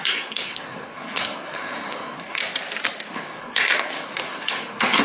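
Irregular small metal clicks and taps as a 7/16-inch bolt is started into its threads on a mower's drive housing and not yet tightened, with a louder rattle near the end.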